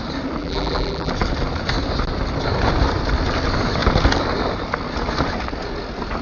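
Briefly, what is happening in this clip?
Mountain bike being ridden down a dirt trail.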